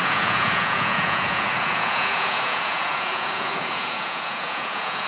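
An F-22 Raptor's twin turbofan jet engines running at taxi power as the jet rolls past: a steady roar with a thin high whine over it.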